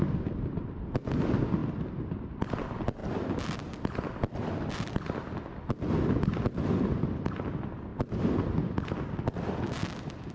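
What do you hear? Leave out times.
Cockeyed 25-shot firework cake firing its shots in quick succession.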